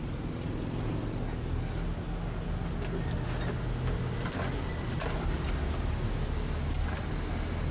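Steady low rumble under soft rustling and a few sharp clicks as hands work through yardlong bean vines on a trellis, picking pods.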